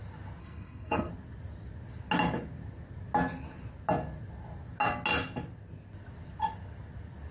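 A nonstick frying pan clanking on the stove about seven times as it is tilted to spread the oil, sharp metal knocks with a short ring, the loudest two close together about four and a half seconds in.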